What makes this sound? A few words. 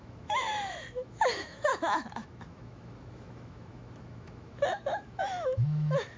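laughter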